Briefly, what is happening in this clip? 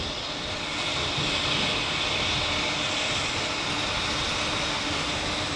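Two coupled JNR Class EF64 electric locomotives running light, rolling slowly closer and growing steadily louder, with a steady hum and the clatter of wheels on the rails.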